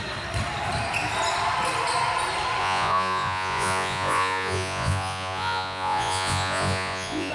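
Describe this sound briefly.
Basketball game in a gym: the ball bouncing on the hardwood, short sneaker squeaks and players' and spectators' voices.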